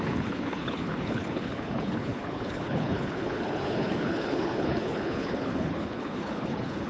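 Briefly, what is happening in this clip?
Rush-hour city street traffic heard from a moving bicycle: a steady, even din of passing vehicles, with no single sound standing out.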